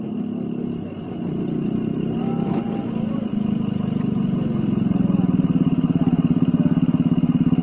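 Vehicle engines idling close by, a low steady throb that grows louder and more evenly pulsed about four and a half seconds in, as a Ford Super Duty pickup pulls up and stops alongside.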